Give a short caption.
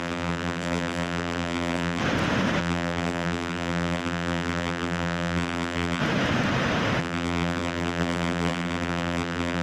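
Steady, even rushing roar of a large waterfall, Nugget Falls, heard from its lakeshore flats.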